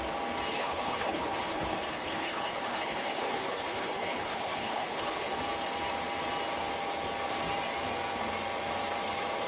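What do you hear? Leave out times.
Hyundai Accent's four-cylinder engine idling steadily, heard close up in the engine bay.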